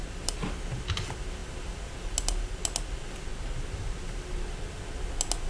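A handful of faint, isolated computer keyboard and mouse clicks, spaced irregularly, as code is entered in the editor.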